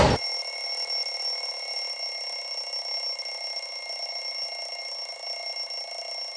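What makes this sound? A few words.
alarm clock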